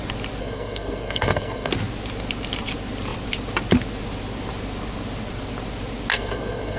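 A few scattered small clicks and taps from hands handling bench test gear, the sharpest about three and a half seconds in.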